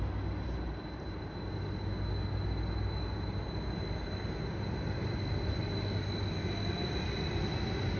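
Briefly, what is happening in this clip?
Vy Stadler FLIRT electric multiple unit pulling away along the platform. There is a high, steady wheel squeal over the running rumble, and a lower whine that rises slowly as it gathers speed.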